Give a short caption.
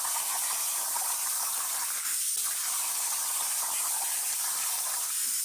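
Hypertherm plasma cutter on a CNC table cutting quarter-inch steel plate at 45 amps: a loud, steady hiss of the arc and air.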